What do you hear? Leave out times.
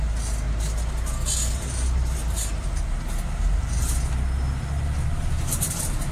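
Road and engine noise heard from inside a moving vehicle.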